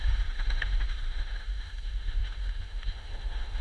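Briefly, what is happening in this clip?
E-mountain bike ridden fast down a dirt forest trail.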